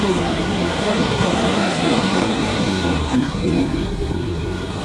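Steady road and engine noise of a moving car, heard from inside the cabin, with faint voices from time to time.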